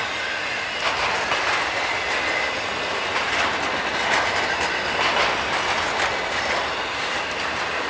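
Freight train of enclosed autorack cars rolling past, its steel wheels making a steady rolling noise with irregular clacks over the rail joints.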